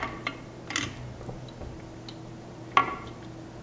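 Plastic clicks and taps from tubing being handled and pushed into the quick-connect fittings of a reverse osmosis automatic shut-off valve. There are a few sharp clicks, the loudest about three seconds in, over a faint steady hum.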